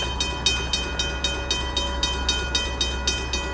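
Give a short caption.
Safetran mechanical crossing bell ringing steadily with rapid, evenly spaced strikes at an active level crossing.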